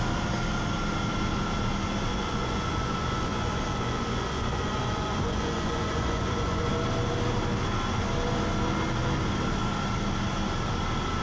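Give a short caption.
Cummins ISC six-cylinder diesel engine of an MCW Metrobus double-decker bus running under way, with whining tones that drift slowly in pitch.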